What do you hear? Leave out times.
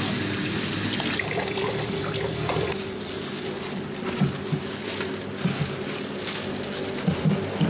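Tap water running into a stainless steel sink while apples are rubbed and rinsed under the stream, over a steady low hum.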